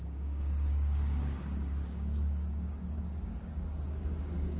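A steady low rumble with faint, short scrapes of a razor shaving beard stubble, about two or three a second.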